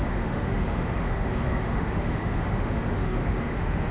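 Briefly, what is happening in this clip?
E7 series Shinkansen running steadily between stations, heard from inside a passenger car: a steady, dense low rumble of wheels and running gear, with a faint thin steady tone above it.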